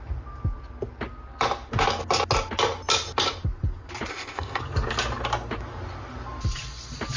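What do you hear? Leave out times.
Breakfast being put together on a kitchen counter.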